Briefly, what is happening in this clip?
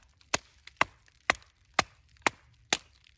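Batoning.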